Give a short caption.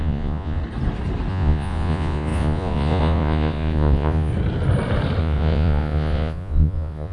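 Electric all-terrain vehicle on large low-pressure tyres driving over frozen snow close by, with a steady rumble of tyres and drivetrain and no combustion engine.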